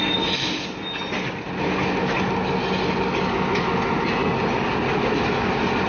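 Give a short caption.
EMD GP38-2 diesel locomotive, with its 16-cylinder two-stroke engine, running steadily as it rolls by with a string of tank cars.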